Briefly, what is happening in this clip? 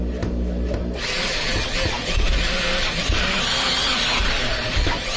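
Handheld electric orbital polisher running with its pad pressed against a glass door pane, rubbing toothpaste over scratched glass under heavy friction.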